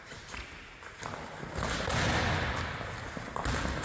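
Thuds of sparring strikes landing, gloves on gloves and headgear, echoing in a large sports hall: one loud hit about two seconds in, then a few lighter hits near the end.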